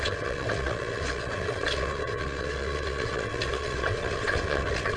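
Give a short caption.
Deutz-Fahr 5100G tractor engine running steadily at travel speed, heard from inside the cab, with occasional short knocks and rattles over the rough track.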